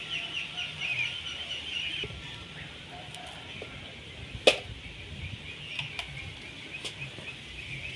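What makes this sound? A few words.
birds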